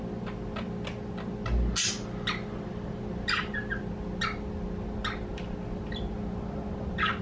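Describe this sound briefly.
Pet budgerigars calling: a run of short, sharp chirps.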